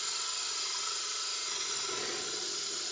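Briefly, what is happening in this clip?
Ryobi cordless drill driving a diamond-coated tile hole saw through a stone-look tile.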